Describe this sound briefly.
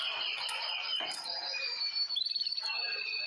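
Several caged songbirds singing and calling together: a changing mix of chirps and whistles.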